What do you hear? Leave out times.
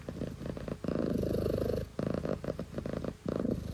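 Calico cat purring softly and continuously while being stroked.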